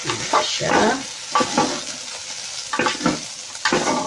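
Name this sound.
frying pan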